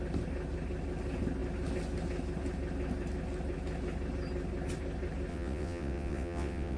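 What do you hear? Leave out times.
A steady low mechanical hum, like a motor running, with a few faint light clicks.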